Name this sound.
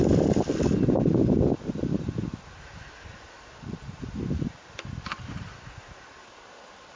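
wind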